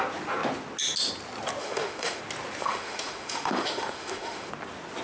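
Labrador retriever in a small room: a short sound near the start, then scattered clicks and taps.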